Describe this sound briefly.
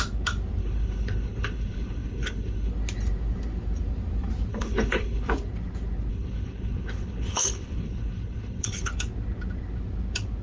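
Scattered small clicks and ticks of hands handling hydraulic hoses and fittings on a plastic model excavator.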